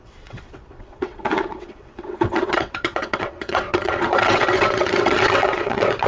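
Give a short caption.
Trading cards being handled and put back in.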